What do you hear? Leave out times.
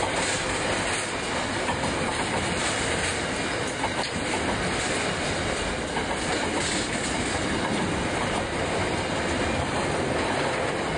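Freight wagons of an SCT Logistics intermodal train (louvre vans and refrigerated vans) rolling steadily past: a continuous rumble of steel wheels on rail with repeated clicks of the wheels passing over the track.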